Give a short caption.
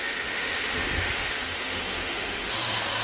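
Workshop noise in an aluminium casting shop: a steady machine hum with scattered sharp metal knocks and clinks.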